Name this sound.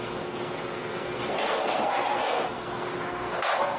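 baking sheet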